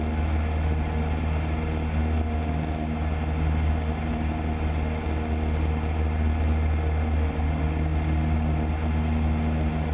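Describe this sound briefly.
Cub light aircraft's piston engine and propeller running steadily in cruise flight, with a constant drone and no change in pitch. Wind rushes over the externally mounted microphone.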